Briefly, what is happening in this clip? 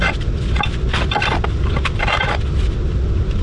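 Ratchet wrench clicking in quick strokes with some metal scraping, as the bolts of an excavator final drive cover are backed out. The clicks come in runs.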